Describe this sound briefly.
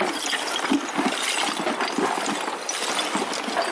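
Broken roof-tile and brick rubble clinking and scraping as it is picked up and sorted by hand, with many small knocks throughout.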